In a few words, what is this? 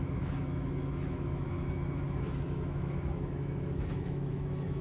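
boat engine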